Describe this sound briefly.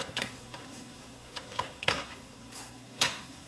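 Irregular sharp clicks and light knocks of the Teac 850 cassette deck's metal chassis and parts being handled and set back into the case, over a faint steady hum.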